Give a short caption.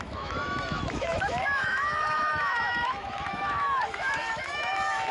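Spectators shouting and cheering on runners in a race.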